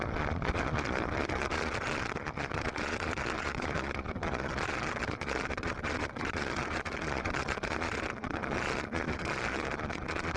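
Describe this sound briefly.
Steady wind rush buffeting the microphone of a camera moving fast down a dirt forest trail, with frequent small knocks and rattles from bumps in the track.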